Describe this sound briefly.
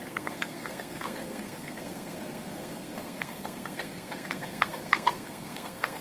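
An Appenzeller–Stabyhoun mix dog chewing a raw shank from a young goat, with scattered sharp crunching clicks of teeth on meat and soft bone.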